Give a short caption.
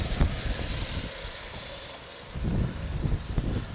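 Wind buffeting the microphone in gusts, over the faint high whine of an electric HPI RS4 Mini Pro radio-controlled car's motor as it drives on the road.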